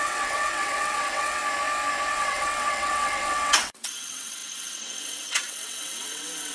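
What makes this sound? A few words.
gear motor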